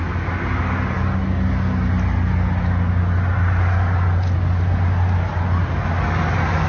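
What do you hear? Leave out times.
A steady low mechanical drone, like an engine running, under a general outdoor hiss.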